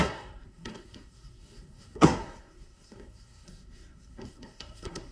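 Screwdriver and carbon fiber fender flare being worked at a car's wheel well: two sharp knocks about two seconds apart, then lighter clicks and taps as the flare is pressed and fastened into place.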